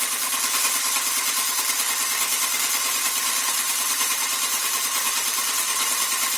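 Table-tufting machine running steadily, its needle rapidly punching yarn into the rug's backing cloth in a continuous mechanical buzz with a steady hum. It fades in at the start.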